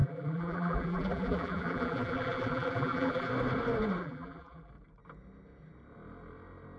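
Remote-control boat's motor running up under throttle, heard from on board with water rushing past the hull: its pitch rises over the first two seconds, holds, then drops and winds down about four seconds in. A faint tick follows about a second later.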